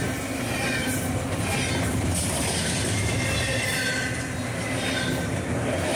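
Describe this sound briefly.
Double-stack intermodal freight train of BNSF container well cars rolling past at close range.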